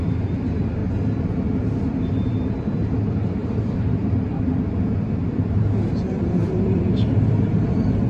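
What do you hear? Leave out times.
Steady low hum of a convenience store interior beside refrigerated display cases, with faint voices in the background.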